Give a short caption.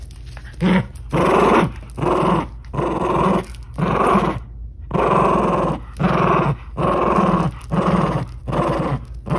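Small dog growling in play while tugging a toy held by a hand.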